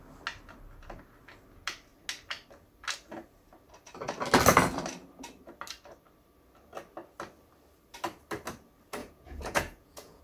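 Plastic clicks and taps as the front cover of a Brother Star 1000 sewing machine is fitted and fastened with a long screwdriver. A louder rustle lasting about a second comes a little before halfway.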